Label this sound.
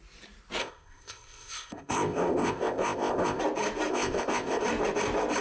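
hand saw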